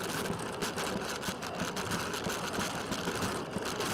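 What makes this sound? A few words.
rail vehicle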